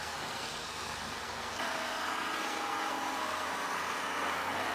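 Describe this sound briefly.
Rough-terrain crane's diesel engine running at a steady idle.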